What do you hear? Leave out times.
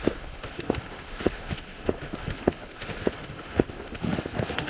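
Ski tourers skinning uphill on snow.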